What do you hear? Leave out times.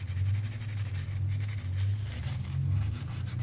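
A bristle brush and a plastic tool rubbing and scraping over the bare frame of a Sony Xperia Z5 as it is cleaned of dust, with dull handling noise.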